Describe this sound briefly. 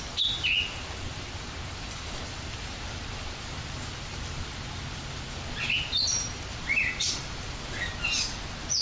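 Bird calls.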